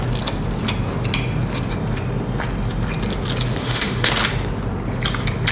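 A person chewing a mouthful of McDonald's triple cheeseburger with the mouth closed: soft, scattered wet clicks and smacks, a few of them stronger about three and a half and four and a half seconds in.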